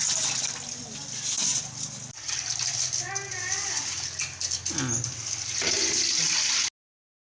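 Water sloshing and splashing in a steel bowl as live freshwater crabs are scrubbed by hand, with one sharp knock about one and a half seconds in. It cuts off abruptly about a second before the end.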